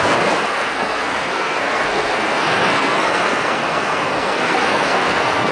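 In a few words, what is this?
ocean waves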